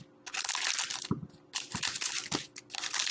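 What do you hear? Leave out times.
Scissors snipping and the foil wrappers of Panini Certified hockey card packs crinkling and tearing as the packs are cut and pulled open, in a run of short rustling bursts.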